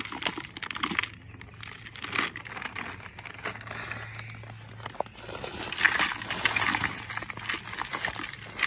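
Plastic bag of potting soil crinkling as it is handled, then potting soil pouring from it into a plastic plant pot with a rustling hiss in the second half.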